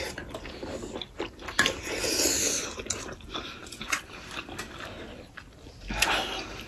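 Close-miked eating of pork momos: wet chewing with many short mouth clicks and lip smacks. Two longer breathy sounds through pursed lips come about two seconds in and about six seconds in.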